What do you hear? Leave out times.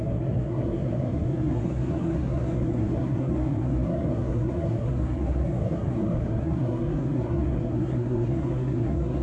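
Diesel engine of an earthmoving machine running steadily, a constant whine held over its low rumble.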